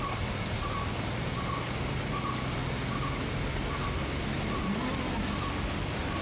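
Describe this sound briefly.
Outdoor garden ambience.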